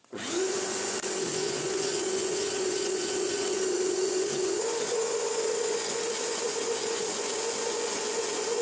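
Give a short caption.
Parkside PDM 600 C3 wood lathe running, its motor giving a steady whine, while a gouge cuts into the spinning wood blank with a continuous rough scraping hiss as it is shaped round.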